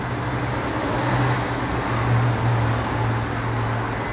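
Steady low mechanical hum over a broad rushing noise, growing slightly louder about two seconds in.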